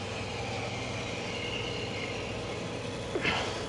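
Steady hum of a 1967 Clausing/Covel 512H cylindrical grinder's motors running. About three and a half seconds in, a short metallic knock and scrape as the swing-down internal-grinding attachment is moved back out of the way.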